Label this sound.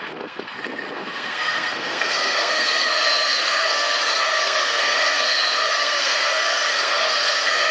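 steam locomotive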